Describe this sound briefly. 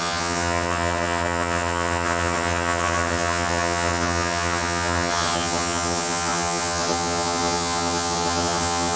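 Revson Fountain's ring of water jets splashing into its pool: a dense, steady rush of falling water. The high hiss shifts several times as the jets change.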